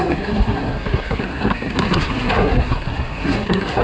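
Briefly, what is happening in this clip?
Mountain bike ridden over a rough dirt and stone trail: a continuous rattle of tyres and frame over the ground, full of small knocks and clatters.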